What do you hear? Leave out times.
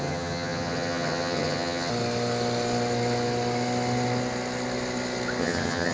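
Small boat's outboard motor running steadily at a constant pitch.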